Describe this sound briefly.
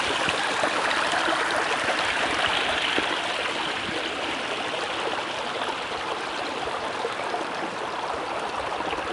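Stream running, a steady rush of water.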